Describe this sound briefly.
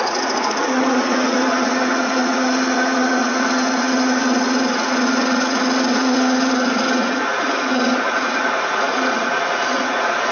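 Wood lathe spinning a wooden cylinder while a hand-held turning chisel cuts it down, a steady dense scraping and hissing of the tool on the wood.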